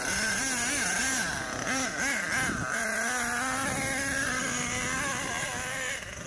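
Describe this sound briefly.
A nitro RC monster truck's small two-stroke glow engine revving up and easing off again and again as the truck is driven, its high pitch rising and falling.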